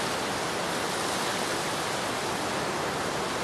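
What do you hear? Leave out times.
Ocean surf: small waves breaking and washing up a sandy beach in a steady rush.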